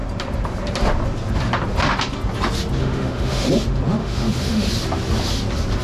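Hands pressing and smoothing a rigid vinyl wall panel onto double-sided tape on the wall. There are a few sharp knocks, one right at the start and another about two seconds in, with softer taps between them. Later come brushing swishes of palms rubbing across the panel's surface.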